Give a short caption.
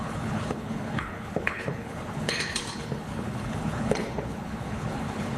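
Wire whisk beating pancake batter in a bowl, its wires clicking and clinking against the bowl in irregular bursts, over a steady low hum.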